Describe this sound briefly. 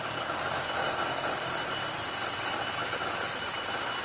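Several insects trilling steadily at a high pitch over a soft background hiss.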